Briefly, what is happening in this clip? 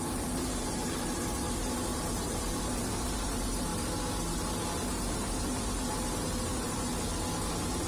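Fortschritt E-281 forage harvester's diesel engine and cutting machinery running steadily under load while harvesting maize, heard from inside the cab.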